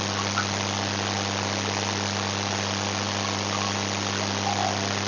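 Steady low electrical-type hum with an even background hiss, unchanging throughout: the recording's background noise in a pause between spoken words.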